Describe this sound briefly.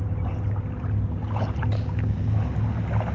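Wind buffeting the microphone: a steady, uneven low rumble with no distinct events.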